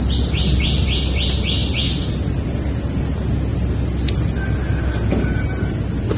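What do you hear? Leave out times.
Steady high-pitched insect drone of crickets or cicadas.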